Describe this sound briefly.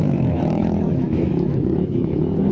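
Loud exhausts of several modified cars and motorcycles revving at once, their overlapping engine notes rising and falling.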